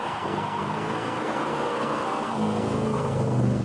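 V8 muscle car doing a burnout: the engine revs up and down while the spinning rear tyres hiss and squeal. It cuts off abruptly near the end.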